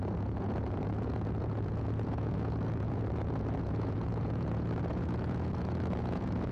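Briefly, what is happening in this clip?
Piston engine of an L-19 Bird Dog tow plane running steadily, heard inside the cabin with rushing air noise.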